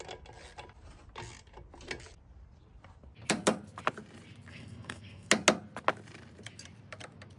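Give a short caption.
Hand tools clinking and knocking against the stump grinder's metal wheel hub and parts.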